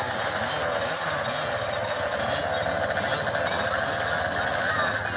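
A row of small two-stroke motocross minibike engines, mostly KTMs, idling and blipping together: a dense, steady buzz of many engines at once, wavering up and down.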